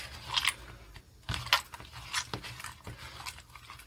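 Hands kneading wet, sticky homemade slime, giving a string of irregular squelches and sticky smacks as the lump is pressed and pulled apart.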